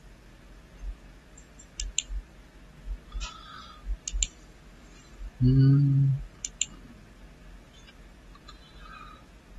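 Computer mouse clicking, several times and often in quick pairs, over quiet room tone. A short low hum, the loudest sound, comes a little past halfway.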